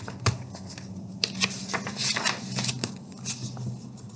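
Loose sheets of printer paper rustling and flicking as pages are turned by hand, in irregular crisp rustles that are busiest in the middle.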